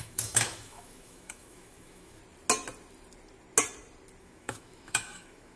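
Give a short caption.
Steel spoon clinking against the side of a steel bowl while stirring curd rice.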